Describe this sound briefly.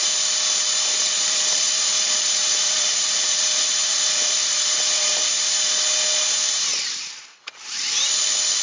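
Metal lathe running.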